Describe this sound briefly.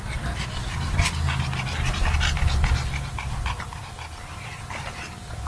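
A Sarplaninac and a shar-pei play-fighting: panting and scuffling.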